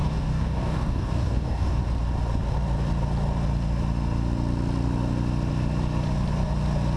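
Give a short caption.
Motorcycle engine pulling along at road speed under steady wind rush on the microphone.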